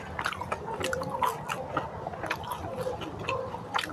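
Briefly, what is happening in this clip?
Close-miked chewing of crispy fried chicken, with irregular sharp crunches.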